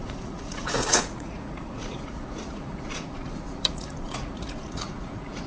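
A person biting into and chewing a soft pickle, with one louder bite about half a second in and a few small mouth clicks during the chewing.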